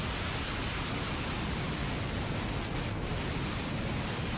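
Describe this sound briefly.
Loud, steady rush of wind buffeting a camera microphone moving at flying speed, with no distinct engine whine standing out.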